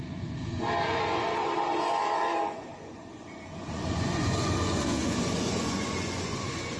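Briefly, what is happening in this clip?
Norfolk Southern freight train approaching and passing.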